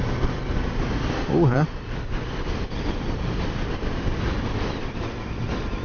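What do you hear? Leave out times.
Yamaha XJ6's 600 cc inline-four engine humming at steady cruising revs while the motorcycle is ridden, under a steady rush of wind and road noise on the onboard microphone.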